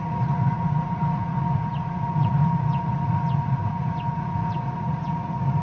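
Newly hatched chick peeping: a run of short, falling peeps about two a second, starting about two seconds in, with a couple more near the end. Underneath, the incubator's fan hums steadily.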